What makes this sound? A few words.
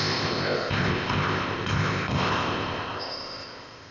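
basketball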